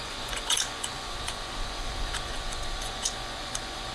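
Small metallic clicks and ticks as a throttle cable end is handled and fitted into a motorcycle carburetor's throttle linkage: a few sharp, separate clicks spread out, the loudest about a second in.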